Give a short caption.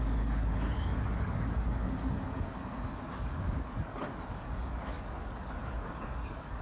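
Class 60 diesel-electric locomotive's eight-cylinder Mirrlees engine running as the locomotive moves off slowly.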